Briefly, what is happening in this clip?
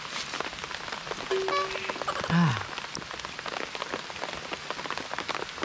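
Steady rain, a dense even patter of drops hitting the ground and leaves.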